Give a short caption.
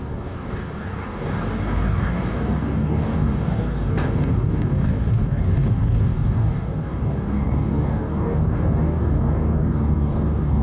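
Car pulling away from a standstill and accelerating.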